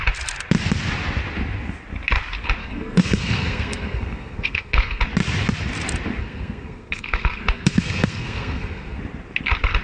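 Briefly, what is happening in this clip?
Aerial firework shells bursting in rapid salvos.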